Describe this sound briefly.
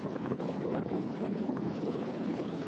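Steady wind and road noise from a car driving, an even rumble with no engine note or other events standing out.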